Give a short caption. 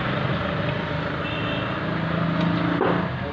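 Steady road traffic and background noise with a low hum, broken by a few sharp single metallic clicks from hand tools working on an engine's exposed timing chain and sprockets. Short horn-like toots and faint voices come and go.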